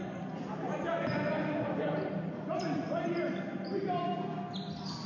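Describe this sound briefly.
Basketball game in an echoing gym: a ball bouncing on the hardwood floor, with players' voices calling out across the court.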